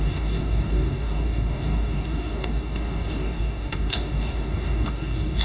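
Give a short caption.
DDR4 SO-DIMM memory module being released from a laptop's RAM slot: a few faint plastic and metal ticks from handling.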